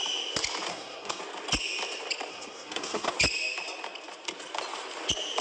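Badminton rally: several sharp pops of rackets striking the shuttlecock at irregular intervals, with short high squeaks of court shoes gripping the court mat as the players change direction.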